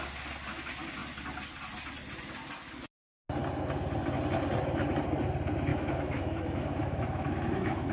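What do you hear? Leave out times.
Portable drum concrete mixer running while wet concrete pours from its tilted drum down a metal chute: a steady, noisy hiss with faint fine rattling.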